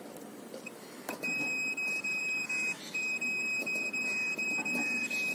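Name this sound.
satellite finder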